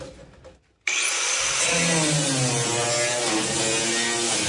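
Angle grinder starting up about a second in, its whine rising and then holding as the disc cuts into rusted sheet steel, throwing sparks. The pitch dips and wavers under load. Near the end it stops briefly and spins up again.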